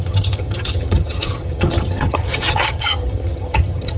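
Scattered light clicks and clinks of hand assembly work: metal screws and a hex key knocking against a CNC machine's acetal plates and aluminium-extrusion frame, with a few sharper knocks among them.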